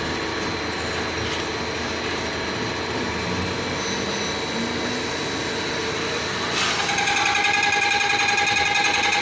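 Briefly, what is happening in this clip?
CNC metal-spinning machine running, its roller forming a spinning metal workpiece, with a steady mechanical noise.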